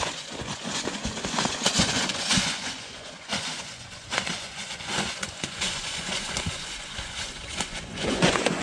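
Footsteps crunching through dry fallen leaves, an irregular run of crisp crackles as a person walks away, growing slightly fainter.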